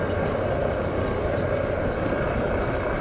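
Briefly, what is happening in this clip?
Yamaha motorcycle running at low road speed, a steady mix of engine and wind noise with no sharp events.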